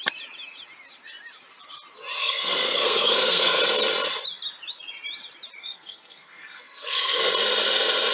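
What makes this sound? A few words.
swan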